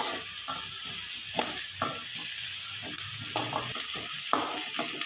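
Chopped small onions sizzling in hot oil in a metal pan as they are sautéed towards translucent, with a spatula stirring them and scraping the pan in repeated irregular strokes over the steady sizzle.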